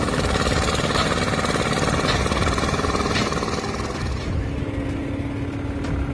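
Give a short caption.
Diesel engine of a tracked excavator running steadily.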